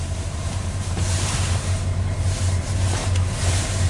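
Steady low hum heard from inside a stopped car's cabin, with a faint rushing noise that swells and fades in the middle.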